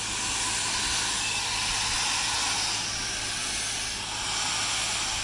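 BR Standard Class 4 tank engine 80151 blowing off steam from its open cylinder drain cocks: a loud, steady hiss that swells and eases, dropping off near the end.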